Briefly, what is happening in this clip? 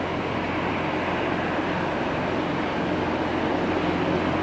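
Boeing 777-300ER's GE90 turbofan engines heard from a distance during landing and rollout: a steady jet rush that slowly grows louder.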